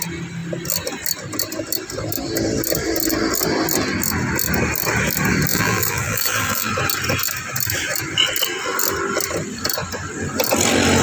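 Socket ratchet with an extension clicking in a quick steady run, about three clicks a second, as it backs out a centre-console bolt. Under it an engine rumbles steadily and grows louder near the end.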